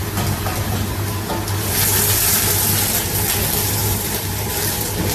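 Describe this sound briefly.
Vegetables and chili powder being stir-fried in a steel wok with a ladle for a jjamppong base.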